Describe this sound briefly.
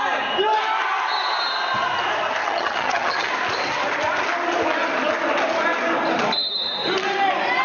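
Live gym sound of a basketball game: sneakers squeaking on the court floor.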